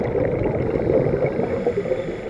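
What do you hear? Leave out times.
Underwater scuba breathing through a regulator, heard through the camera's housing.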